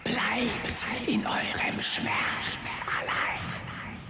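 A voice whispering spoken lines, its hissed s-sounds standing out sharply.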